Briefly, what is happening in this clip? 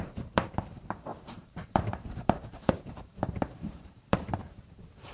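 Writing on a board: an irregular run of short, sharp taps and strokes.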